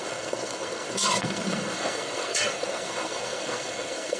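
Metal slotted spoon stirring a pot of simmering catahar (breadnut) curry: steady bubbling and sizzling, with two sharp knocks of the spoon against the metal pot, about a second in and again near the middle.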